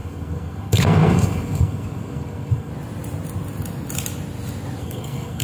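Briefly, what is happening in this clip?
Steel cleaver chopping peeled cassava on a wooden cutting board.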